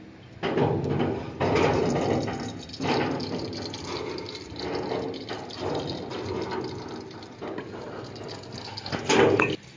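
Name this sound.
water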